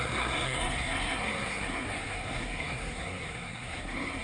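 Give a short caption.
Dirt bike engines running along a gravel trail, heard from a helmet-mounted camera, the engine pitch rising and falling with the throttle over a steady rush of noise.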